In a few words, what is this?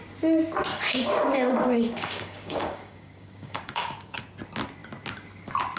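child voice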